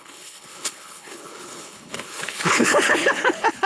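A person laughing loudly in a rapid run of rising-and-falling "ha"s, about seven a second, starting about two-thirds of the way in after quiet noise.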